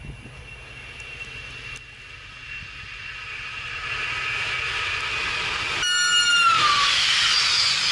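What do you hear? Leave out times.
PKP Intercity passenger train approaching and passing close by.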